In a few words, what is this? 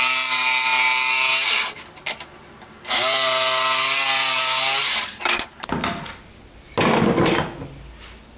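jigsaw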